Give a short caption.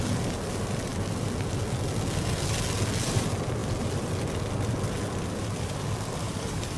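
Forest fire burning through trees and brush.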